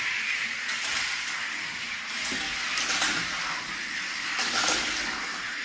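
Die-cast Hot Wheels cars rolling along a plastic racing track: a steady whirring hiss with a few light clicks.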